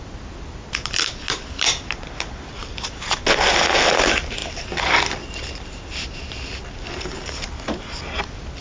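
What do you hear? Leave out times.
Paper packaging rustling and crinkling in bursts as a paper shopping bag and crumpled packing paper are handled, with a few short sharp taps later on as ceramic mugs are lifted out of the box.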